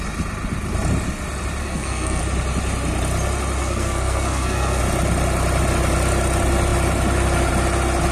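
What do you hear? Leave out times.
Tractor's diesel engine running steadily as it pulls a tillage implement across the field. It grows louder as it draws near and passes.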